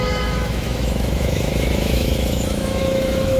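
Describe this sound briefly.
City road traffic: car and bus engines running with a steady low rumble.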